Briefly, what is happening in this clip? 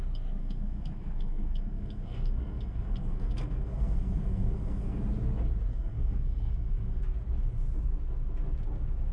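Suzuki EECO's 1.2-litre four-cylinder engine running as the van drives, under a steady low rumble of road noise.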